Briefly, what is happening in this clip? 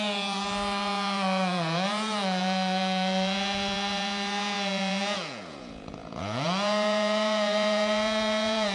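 Stihl MS462 two-stroke chainsaw fitted with a Bark Breaker aftermarket exhaust, running at full throttle while cutting into the trunk of a large hardwood tree, with a steady high engine note.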